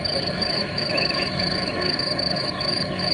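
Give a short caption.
Crickets chirping in a steady, rapid pulsing trill.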